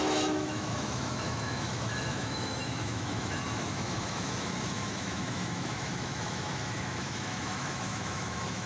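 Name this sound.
freight train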